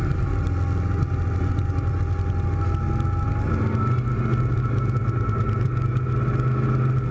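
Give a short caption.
Scarab powerboat's engine running steadily while the boat is underway, a loud, even low drone with no change in speed.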